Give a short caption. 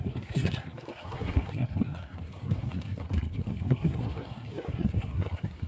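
Wind buffeting the microphone in uneven gusts, over water lapping against a boat's hull, with a few sharp knocks.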